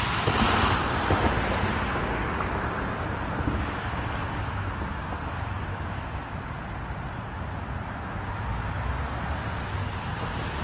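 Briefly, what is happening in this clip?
Outdoor street traffic: a steady low rumble of passing vehicles.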